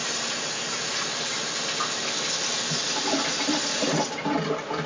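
Water running steadily from a tap while hands are washed under it, shut off about four seconds in, followed by a few splashes.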